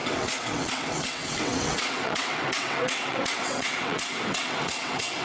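Hand hammer beating galvanized sheet steel against a steel bar: sharp metallic blows at a steady pace of about three a second.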